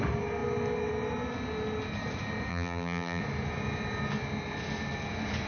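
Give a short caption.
Škoda 30Tr SOR trolleybus running under electric traction: the motor and its drive whine as several steady tones that shift slowly in pitch, over running rumble.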